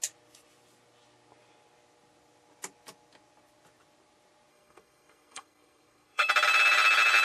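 A few sharp clicks as the CRT analyzer's rotary selector switch is turned through its positions. About six and a half seconds in, a loud pulsing buzz lasting about a second and a half: a handheld electric vibrator pressed against the CRT's glass neck, shaking the tube to free its electrodes and coax emission from a dead cathode.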